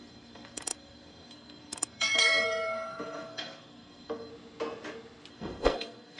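Knocks and clanks of the steel tubular cargo-carrier frame being handled and fitted together. About two seconds in, after two sharp clicks, a bright metallic ring lasts about a second and a half.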